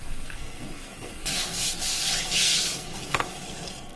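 A toothbrush scrubbing a raw fish under a running tap. Water runs throughout, and loud, scratchy brushing comes in surges from about one and a half seconds in.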